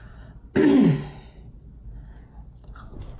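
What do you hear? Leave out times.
A person eating boiled crawfish close to the microphone.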